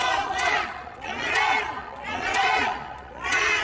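Crowd of fans shouting and cheering in rhythmic swells, about one a second.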